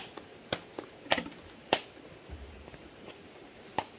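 Sharp knocks: four at roughly even spacing over the first two seconds, then one more near the end.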